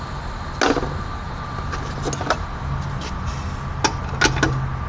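Scattered metal clicks and knocks as a steel wheel and its lug hardware are handled on the hub, with one sharp clank about a second in. Right at the end comes a short, loud burst of noise.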